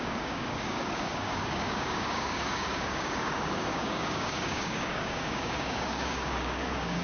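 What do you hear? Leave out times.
Heavy diesel trucks passing close by on a busy highway, their engines droning over steady tyre and traffic noise.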